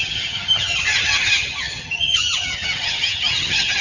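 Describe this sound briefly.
A chorus of many birds chirping and squeaking at once in the trees, with short high-pitched calls overlapping without a break.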